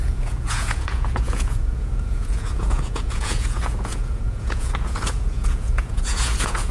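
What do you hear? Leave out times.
Pages of a large book being handled and turned by hand: a string of short, dry paper rustles and crinkles, with a steady low hum underneath.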